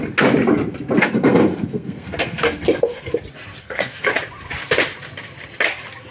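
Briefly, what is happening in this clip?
Husked coconuts knocking and thudding as they are tossed by hand into woven bamboo baskets and against one another, in a quick, irregular run of knocks.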